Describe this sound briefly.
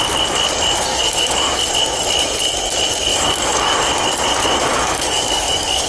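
Night ambience: a cricket chirping in rapid, even pulses over a low, rising and falling rushing noise.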